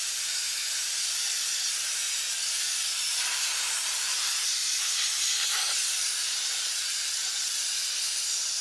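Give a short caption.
Compressed air jet hissing steadily as it blows rinse oil and dirt off a circuit board.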